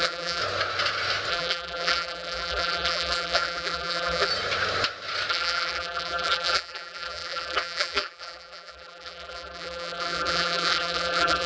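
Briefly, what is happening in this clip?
Demolition excavator running under load, its engine and hydraulics working steadily while its grapple tears at a steel-framed building, with crunching and scraping of metal and debris.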